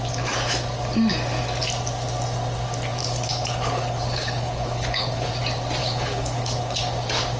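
Close-up eating sounds of crunchy barbecue chicken wings dipped in ranch: wet chewing and smacking with many small crunchy clicks, over a steady low hum. A short pitched vocal sound comes about a second in.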